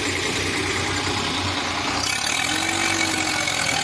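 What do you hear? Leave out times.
Swaraj 855 FE tractor's diesel engine running steadily under load as it pulls on a chain against a heavily loaded trolley stuck in mud.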